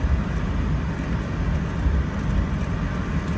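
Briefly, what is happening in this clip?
Cabin noise of an Airbus A380 taxiing: a steady low rumble from its Rolls-Royce Trent 900 engines and the wheels rolling on the taxiway, with a faint steady whine above it.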